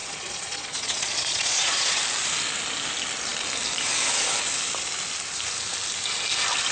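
Raw chicken drumsticks sizzling in hot oil in a pan as more pieces are laid in: a steady frying hiss. The chicken is being seared to seal in its juices.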